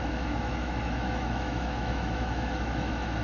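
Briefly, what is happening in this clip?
Steady background hum and hiss with a faint constant tone: room tone with no distinct events.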